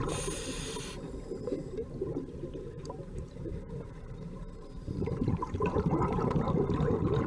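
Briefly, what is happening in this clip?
Muffled underwater sound: water moving and bubbling in low swells, with a few brief hisses.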